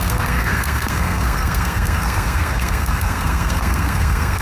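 An egg and a tortilla frying in butter on a Blackstone flat-top griddle: a steady sizzle with fine crackling, the griddle running hotter than the cook wanted.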